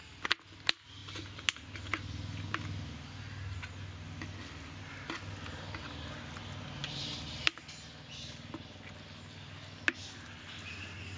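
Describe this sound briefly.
A metal spoon knocking and scraping against a glass jar as salt-soaked citron pieces are tipped out into a kadai of spiced oil: scattered sharp clicks and knocks, with a steady low hum underneath.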